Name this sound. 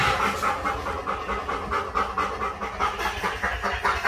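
dog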